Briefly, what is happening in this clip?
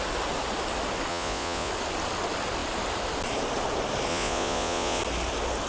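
Shallow rocky creek rushing steadily over a riffle.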